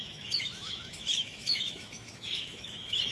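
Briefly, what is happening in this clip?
A group of caged hagoromo (frizzle-feathered) budgerigars chattering: a continuous warbling chorus dotted with many short, sharp chirps.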